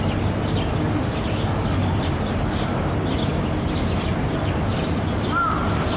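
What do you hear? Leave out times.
A bird out of sight calls.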